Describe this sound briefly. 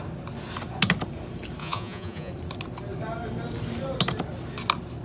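Gum chewing with irregular computer keyboard taps and clicks, a few sharper clicks standing out over a low steady room hum.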